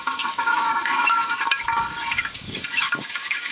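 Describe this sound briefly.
Fenugreek seeds sizzling in hot oil in a large aluminium pot, while a perforated steel spoon stirs and scrapes against the pot's base, its ringing scrape heard over the hiss.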